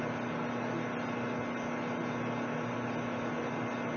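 Metal lathe running steadily with a constant hum while a chambering reamer slowly cuts the chamber in a stainless steel rifle barrel. The cut runs smoothly, without chatter.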